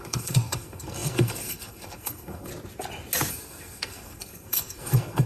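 Scattered light clicks and taps of small parts and hand tools being handled at a fuel rail while fuel injector retaining clips are taken off, with a sharper click about three seconds in and another about four and a half seconds in.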